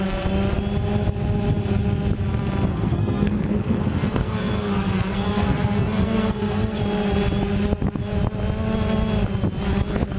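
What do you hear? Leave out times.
Small multirotor drone's motors and propellers whining steadily close to the microphone.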